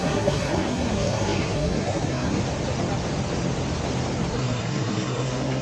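Waterfall and canyon stream rushing: a steady, even roar of falling water.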